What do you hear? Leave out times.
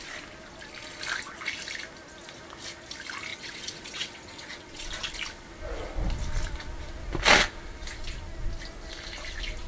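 Sharp scrapes and knocks of a trowel working mortar into the joints between stone slabs.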